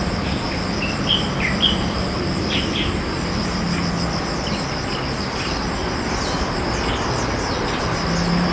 南王里, Taitung City - In the street
In the street, Birdsong, Traffic Sound, Aircraft flying through, The weather is very hot
Zoom H2n MS +XY
Taitung City, Taitung County, Taiwan, 9 September 2014, ~08:00